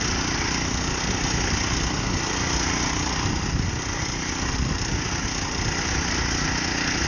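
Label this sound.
outboard motor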